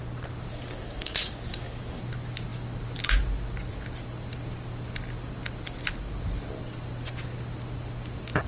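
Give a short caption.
A knife cutting the tape off a small foam parts box and the box being pried open: scattered sharp clicks, snips and scrapes.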